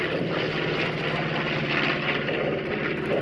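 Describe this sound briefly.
North American B-25 Mitchell's twin Wright R-2600 radial engines and propellers running in a steady drone as the bomber flies past overhead.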